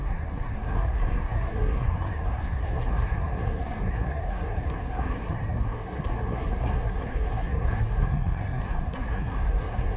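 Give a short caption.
Wind buffeting the microphone during a ride, over a steady hum that holds one pitch throughout, as from a vehicle cruising at constant speed.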